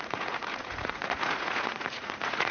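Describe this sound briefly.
Heavy rain falling steadily, with many individual drops heard striking sharply through it.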